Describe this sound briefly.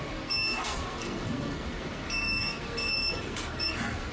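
Clamp multimeter's continuity beeper sounding in short, irregular beeps that cut in and out while the harness wire is handled: the sign of an intermittent break in a fatigued wire of the washing machine's wiring harness. Faint clicks and rustles of the wires being moved come between the beeps.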